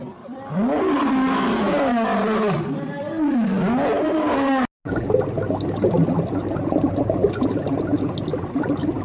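Male lion roaring in a run of long calls that rise and fall in pitch. About four and a half seconds in, it cuts off abruptly and a steady, rough, noisy sound takes over.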